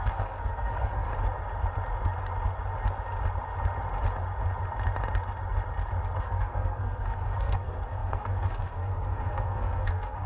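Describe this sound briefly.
Riding noise picked up by a handlebar-mounted GoPro Hero 4 on a moving bicycle: a steady low rumble of wind and vibration on the camera, with frequent small clicks and knocks as the mount shakes over the concrete path's joints and bumps.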